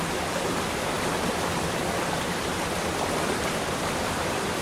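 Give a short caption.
Waterfall and shallow river rapids: a steady, even rush of falling and flowing water.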